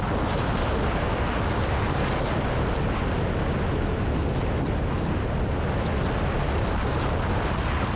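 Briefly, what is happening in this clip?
A vehicle's engine running steadily under a heavy, continuous rumble and rush of noise, with no marked changes in level.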